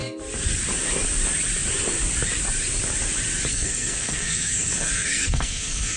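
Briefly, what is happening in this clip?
Steady high-pitched drone of cicadas singing in the surrounding trees.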